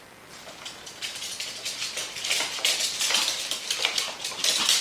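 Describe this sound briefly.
Claws of a Pomeranian and a ferret clicking and skittering in quick runs on a hardwood floor as the two chase each other.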